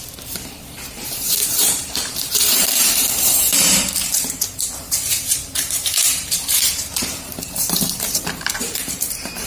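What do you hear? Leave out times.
Plastic packing tape being picked at and ripped off a cardboard parcel in short, irregular tearing strokes, with the cardboard box being handled and turned.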